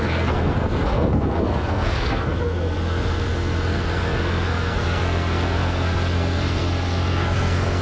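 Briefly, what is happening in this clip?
Yamaha Y15ZR's single-cylinder four-stroke engine, tuned up but on its standard exhaust, running hard as the motorcycle accelerates at speed, with wind rushing over the microphone.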